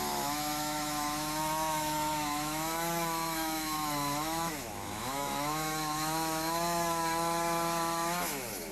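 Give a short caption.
A chainsaw running hard.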